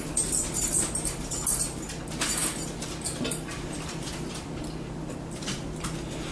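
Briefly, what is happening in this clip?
People eating at a table.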